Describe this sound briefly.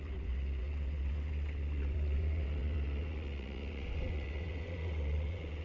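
Dump truck's engine running as it drives along the far bank.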